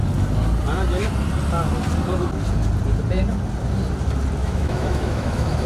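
A steady low rumble with faint talking from people standing around; nothing stands out above it.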